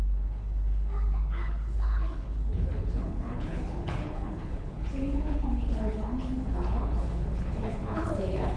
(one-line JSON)
{"date": "2019-07-04 12:00:00", "description": "A short experience of the interior ambience of the cathedral while the Bourdon Bell strikes the noon hour.", "latitude": "52.19", "longitude": "-2.22", "altitude": "27", "timezone": "Europe/London"}